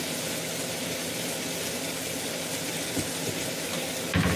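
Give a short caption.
Ground beef frying in a pan on the stove, a steady sizzle. Over it come about six short, sharp knocks from kitchen cupboards and a drawer being opened and shut.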